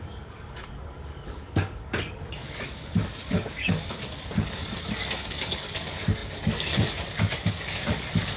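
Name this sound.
food preparation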